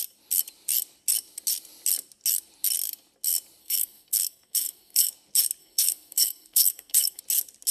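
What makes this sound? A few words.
ratchet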